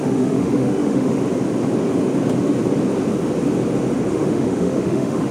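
Steady, even low background din of a supermarket aisle, with no distinct events.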